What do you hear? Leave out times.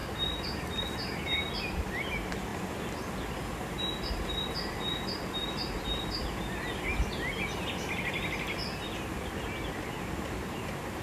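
Birds chirping over steady low background noise.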